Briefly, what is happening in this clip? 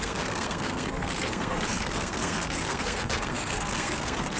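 Running noise of a moving express passenger train heard from an open window, with wind rushing over the microphone.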